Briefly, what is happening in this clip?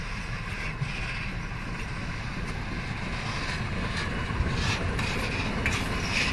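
BDZ class 55 diesel locomotive running as it passes close by, pulling a train of hopper wagons. The wheels click over the rail joints, with intermittent high squealing from the wheels.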